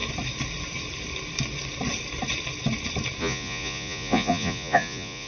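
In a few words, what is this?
frying food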